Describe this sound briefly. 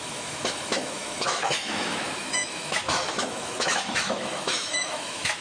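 Automatic copper braided wire welding machine running.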